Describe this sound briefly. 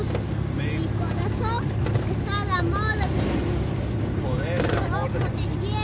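Small motorhome's engine running with a steady low drone inside the cab while driving in the rain, with indistinct voices over it.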